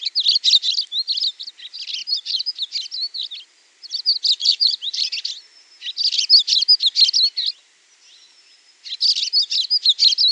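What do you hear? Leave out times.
Songbird singing.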